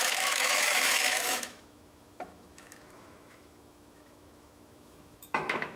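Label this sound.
popcorn kernels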